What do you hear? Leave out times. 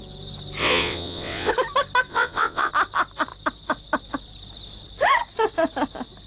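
A woman laughing.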